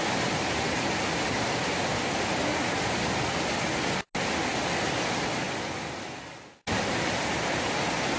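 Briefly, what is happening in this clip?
Water pouring over a small weir and rushing through the shallow river below: a loud, steady rush.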